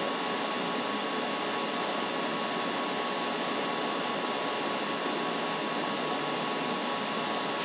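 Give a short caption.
Steady, even hiss with a faint steady tone mixed in, unchanging throughout: background noise of the nest camera's live audio feed.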